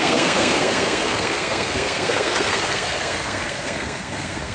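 Small waves washing in over shallow water on a sandy shore, a steady rushing wash that is loudest at the start and slowly eases off.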